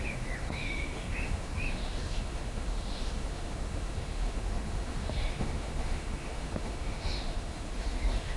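Small birds chirping and calling again and again over a low, steady rumble from a distant class 43 HST diesel train running along the line.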